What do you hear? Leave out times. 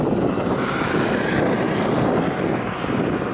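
Jet noise from a Boeing 787-9 airliner's twin GEnx turbofan engines as it climbs away after takeoff: a steady, broad noise.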